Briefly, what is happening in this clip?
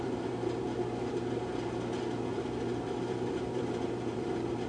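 Steady low hum and hiss of room tone, unchanging throughout, with no distinct sound standing out.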